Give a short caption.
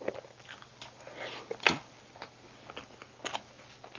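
Close-miked biting and chewing of a cream-filled mocha bun, with many short crunchy, wet mouth clicks from the crisp mocha crust.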